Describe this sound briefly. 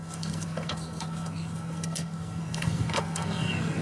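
Hand tools working on a ride-on mower's transaxle mounting.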